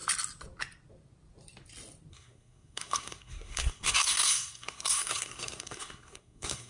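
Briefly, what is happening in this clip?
Irregular rustling, crinkling and clicking of plastic packets and small plastic containers of glitter and sprinkles being opened and emptied over slime.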